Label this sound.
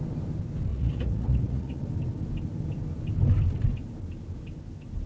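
car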